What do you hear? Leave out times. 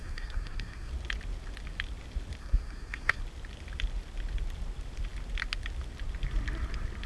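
Muffled underwater sound through a camera's waterproof housing.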